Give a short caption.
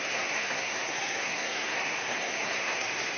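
Torrential rain pouring down onto a flooded street and tiled roofs.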